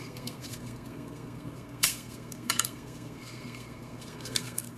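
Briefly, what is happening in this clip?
Cooked crab claw being cracked and picked apart by gloved hands with a small metal utensil.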